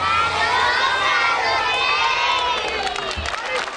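Crowd of children cheering and shouting together. It starts about a third of half a second in and thins out near the end.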